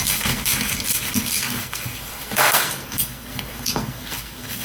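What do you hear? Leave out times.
A wrench turning the centre bolt of a flywheel puller on a Yamaha XT600 single-cylinder engine to draw the magneto flywheel off the crankshaft: scattered metallic clicks and clinks.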